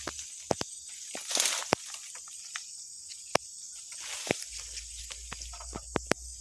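Footsteps through dry undergrowth: irregular sharp snaps and crackles of twigs and dead fronds underfoot, with short swishing rustles as palm fronds and brush are pushed aside.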